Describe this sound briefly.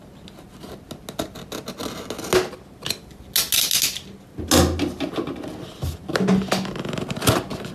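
A cardboard retail box being handled and cut open with a snap-off utility knife: irregular scraping, cutting and clicking against the cardboard, with rustling as the box is turned and opened.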